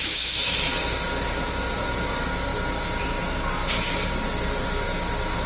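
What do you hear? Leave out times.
Flush cycle of an LIRR M7 railcar restroom toilet.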